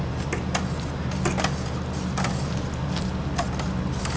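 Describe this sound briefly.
Kitchen work over a steady low hum of equipment: scattered light clicks and knocks of a whisk and utensils against a stainless steel pot of tomato sauce and metal baking trays.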